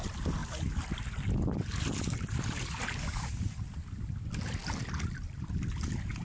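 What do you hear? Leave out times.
Wind buffeting the phone's microphone in a steady low rumble, with irregular splashes and lapping of sea water around a paddled kayak.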